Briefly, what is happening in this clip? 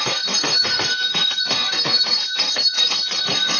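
Temple puja bell rung continuously for an aarti, with very rapid strikes under a steady high metallic ring.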